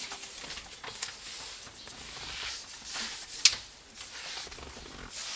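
A sponge pad scrubbing a leather car seat with cleaner, a steady rubbing, with a sharp click a little past halfway.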